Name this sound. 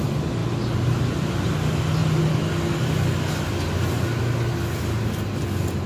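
motor hum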